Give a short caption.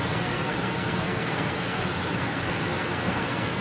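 Steady, even hiss of room background noise with a low hum underneath, unchanging throughout; no crackle from the smouldering wooden crib.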